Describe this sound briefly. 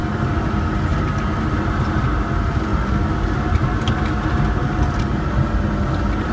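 Caterpillar D6N LGP crawler dozer's diesel engine running steadily under load, heard from inside the cab.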